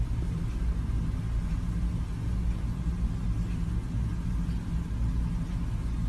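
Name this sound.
hum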